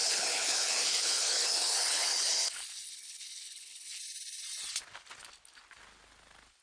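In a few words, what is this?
welding torch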